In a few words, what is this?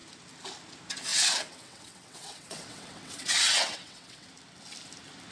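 shovel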